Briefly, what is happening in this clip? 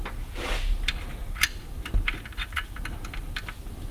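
Screwdriver and small metal and plastic parts clicking and tapping while the ignition coil and cover on a GM HEI distributor are unscrewed and handled.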